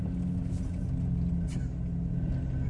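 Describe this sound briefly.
Steady engine drone and road noise inside the cabin of a moving car.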